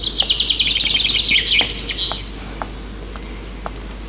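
A songbird singing a fast, high trill of rapid chirps for about two seconds, followed by fainter high calls and a few faint clicks.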